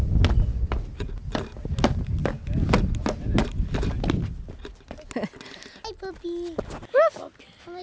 Firetower, Ouabache State Park, Bluffton, IN, USA - Climbing the fire tower and petting a dog (sound recording by Tyler Boggs)
Sound recording by Tyler Boggs. Climbing up the fire tower at Ouabache State Park, Bluffton, IN. Recorded at an Arts in the Parks Soundscape workshop at Ouabache State Park, Bluffton, IN. Sponsored by the Indiana Arts Commission and the Indiana Department of Natural Resources.